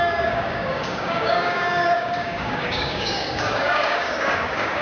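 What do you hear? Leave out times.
Live sound of a basketball game in a gym: a basketball bouncing on the hardwood court, heard as repeated sharp thuds, under a steady mix of shouting players and chattering spectators, all echoing in the hall.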